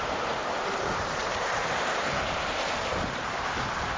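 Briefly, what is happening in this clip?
Steady rushing of whitewater through a class II rapid as an inflatable kayak runs the waves, with wind buffeting the microphone.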